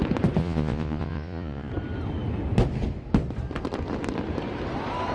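A fireworks display: aerial shells bursting in a dense run of bangs and crackles, with two sharp, loud reports about two and a half seconds in.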